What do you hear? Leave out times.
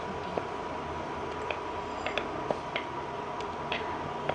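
Wooden rolling pin rolling out soft luchi dough on a wooden board, with scattered light clicks and knocks of the pin against the board, over a steady background hiss and a faint steady hum.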